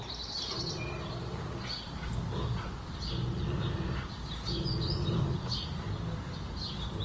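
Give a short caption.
Birds chirping in short, scattered calls over a faint low background hum.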